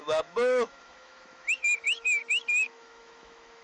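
Five short whistled chirps, each rising quickly in pitch, about four a second, a little under two seconds in.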